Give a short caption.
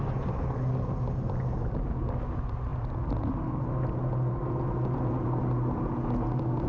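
Steady low rumble of wind and road noise with motor traffic passing.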